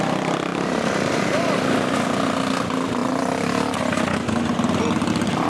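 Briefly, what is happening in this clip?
Quad-bike engines revving as the quads pull away from a standing start one after another, the pitch rising and falling through the run.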